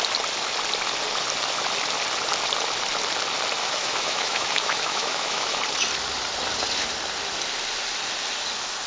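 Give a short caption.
Rava-coated breadfruit slices deep-frying in hot coconut oil: a steady sizzle with many small crackles.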